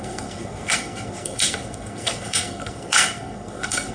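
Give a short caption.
About half a dozen scattered light clicks and taps of small screwdrivers and airsoft rifle parts being handled on a desk.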